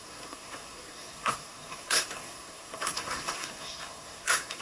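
Sharp plastic-and-metal clicks and light knocks from hands handling parts inside an open desktop PC case, as a memory module is put back into its slot. There is one click about one and a half seconds in, a louder one about two seconds in, a run of small ticks around three seconds, and a last sharp click near the end.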